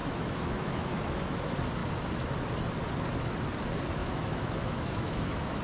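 Mountain river rushing over rocks and small cascades, a steady, even noise.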